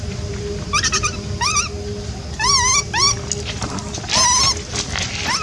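Infant long-tailed macaque giving a series of short, high-pitched cries that rise and fall, spaced about a second apart, with a longer wavering cry about four and a half seconds in.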